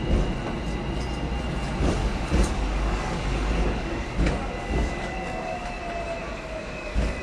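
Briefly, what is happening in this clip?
Hong Kong double-decker electric tram running on its rails.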